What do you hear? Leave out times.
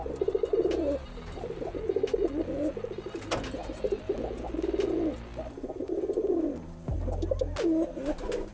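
Domestic pigeons cooing, one rolling coo after another with hardly a pause: the courting coos of a cock pigeon being paired with a new hen. A few faint clicks come in between.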